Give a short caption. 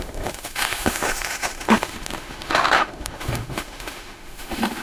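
Irregular crinkling and rustling of packing material, with a few light clicks, as costume jewelry brooches are handled and picked out of a box.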